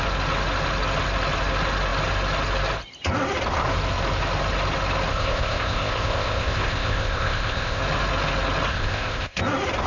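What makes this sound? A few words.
truck engine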